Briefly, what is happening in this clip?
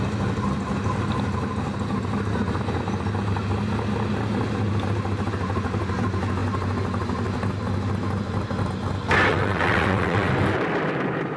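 Big muscle-car V8 engines running as the cars drive slowly past.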